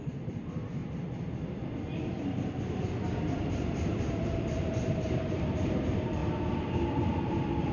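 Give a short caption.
Korail Class 351000 electric multiple unit arriving at a station platform.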